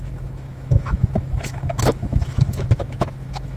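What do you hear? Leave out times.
Irregular knocks and clatter of household items and organizer shelf parts being moved around inside a kitchen sink cabinet.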